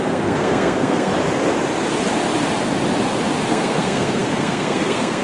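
Ocean surf breaking and washing up a sandy beach: a steady rushing wash of foaming waves.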